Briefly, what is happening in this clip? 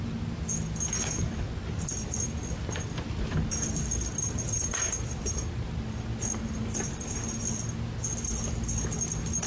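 A cat toy jingling on and off, with sharp taps and clicks as a cat bats at a wand toy swung over a scratcher; a few taps are louder.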